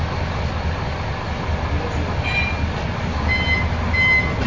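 Inside a moving city bus: steady engine and road rumble, with a run of short high beeps that begins about halfway and repeats about twice a second, and one heavy thud near the end.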